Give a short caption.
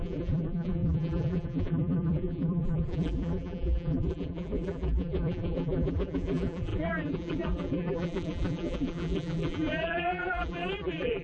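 Wind buffeting the action camera's microphone during a tandem parachute descent under an open canopy, a heavy, steady rumble.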